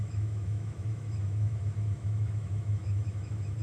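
Steady low hum of the Elegoo Neptune 4 Pro 3D printer's cooling fans, wavering slightly in level while the machine sits powered on.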